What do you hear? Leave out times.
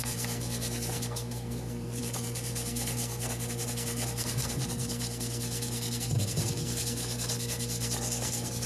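Pencil lead scribbled back and forth across a sheet of paper held against the stamped metal frame, taking a rubbing of a VIN: a steady dry scratching. Under it runs a steady low hum.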